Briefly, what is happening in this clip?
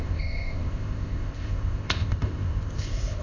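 Steady low rumble of commercial kitchen equipment running, with a few light clicks.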